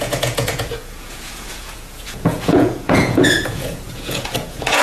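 One-handed bar clamps being handled and tightened on a workbench: a few sharp clicks and knocks of plastic and steel, a cluster in the middle and a loud one near the end.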